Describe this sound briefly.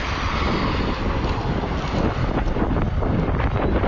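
Wind buffeting the microphone of a camera on an electric scooter moving at about 20–30 km/h, with road noise from the tyres.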